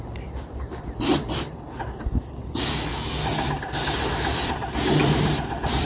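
Airless paint spray gun spraying exterior wall paint in bursts as the trigger is pulled and released: one short burst about a second in, then four bursts of up to about a second each in the second half.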